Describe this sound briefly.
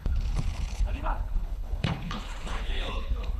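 Footballs being struck on a grass training pitch: short sharp thuds from kicks and passes.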